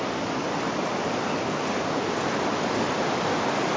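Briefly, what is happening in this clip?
Pacific Ocean surf breaking and washing up a sand beach, a steady rush of waves.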